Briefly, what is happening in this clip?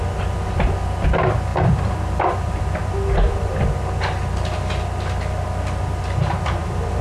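Kitchen clatter from someone working at the counter: a scattering of knocks and clicks.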